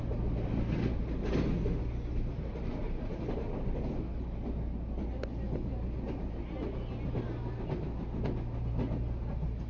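Electric multiple-unit passenger train heard from inside the car while running at speed: a steady low hum and rumble of the running gear, with occasional sharp clicks from the wheels on the rail joints.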